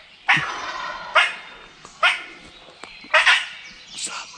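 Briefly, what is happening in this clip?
Wild turkeys calling close by.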